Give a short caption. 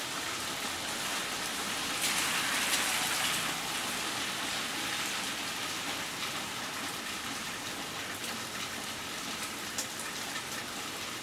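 Steady rain falling on a wet street and porch, an even hiss with scattered drips.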